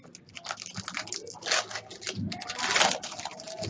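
Foil trading-card pack wrapper crinkling and tearing as it is ripped open by hand: a quick run of sharp crackles, loudest in a longer rip about two and a half seconds in.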